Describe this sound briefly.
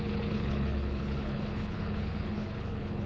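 Town-centre road traffic with a double-decker bus engine running close by.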